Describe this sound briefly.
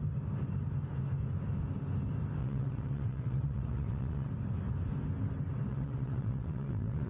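Car driving at steady speed: constant engine and road noise with no change in pitch or level.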